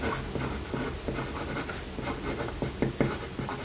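Marker pen writing on paper: faint, irregular scratching of quick pen strokes.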